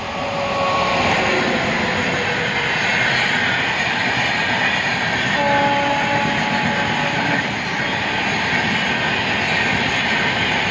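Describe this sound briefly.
Rajdhani Express hauled by a WAP-7 electric locomotive passing at speed.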